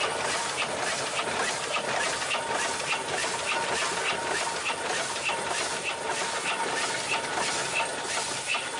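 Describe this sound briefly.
The Buffalo Springfield 8-ton steam roller's steam engine running.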